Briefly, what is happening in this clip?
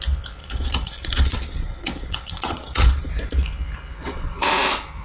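Light, irregular keystrokes on a computer keyboard.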